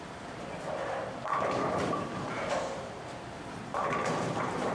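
Bowling ball rolling down a wooden lane and crashing into the pins about one and a half seconds in, with the pins clattering for about a second; a second crash of pins follows about four seconds in.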